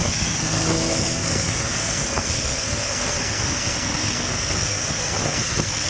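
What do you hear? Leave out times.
Sport motorcycle cruising at highway speed, its engine hum nearly buried under steady wind rush on the helmet-mounted microphone.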